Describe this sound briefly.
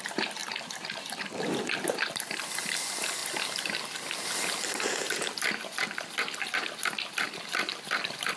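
A golden retriever licking yogurt out of a small plastic cup.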